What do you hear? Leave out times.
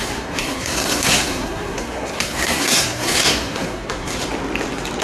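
Scissors snipping and the plastic wrapping of a rolled foam mattress crinkling as it is cut open and pulled apart, in scattered sharp clicks and crackles.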